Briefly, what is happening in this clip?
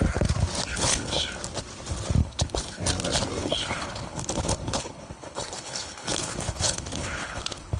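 Irregular rustling and crackling with sharp clicks as a handheld phone brushes through plant leaves and is set down into dry mulch in a planter.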